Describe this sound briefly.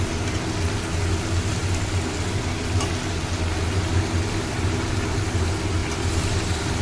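Steady low hum with a hiss from a kadai of spinach gravy and paneer simmering on a gas burner.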